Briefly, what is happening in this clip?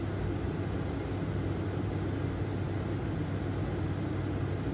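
Cockpit noise of an ATR 72-600's Pratt & Whitney PW127M turboprops: a steady propeller and engine drone with a strong low hum.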